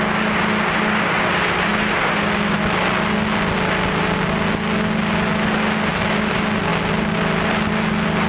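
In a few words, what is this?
drone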